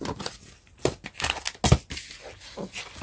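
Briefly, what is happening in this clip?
Paper and cardstock album packaging being handled: irregular rustling with light taps and scrapes of stiff card.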